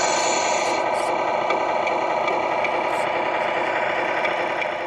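Recorded diesel truck engine sound idling steadily, played through the speaker of the Tamiya Grand Hauler model semi's sound unit, with a short hiss in the first second. It drops a little in level near the end.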